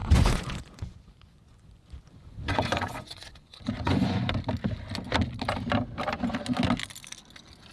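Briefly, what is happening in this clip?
Clattering, rustling handling noise of clothes, bedding and gear being moved about in a pickup's truck-bed camper, with jangling like keys.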